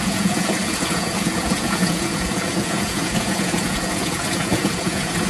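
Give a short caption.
Water trickling and dripping from a plastic bottle onto plants, over a steady low hum.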